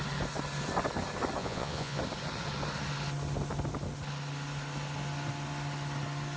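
Small motorboat's engine running steadily under way, an even drone, with wind buffeting the microphone.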